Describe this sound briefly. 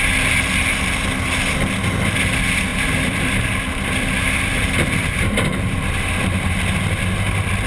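A 1951 Packard's straight-eight engine running steadily, heard through a hood-mounted camera's microphone with wind noise on it.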